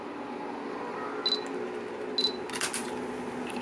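Canon EOS M5 with an EF-M 22mm lens: two short, high focus-confirmation beeps about a second apart as autofocus locks, then the shutter fires with two quick sharp clicks, followed by lighter clicks near the end.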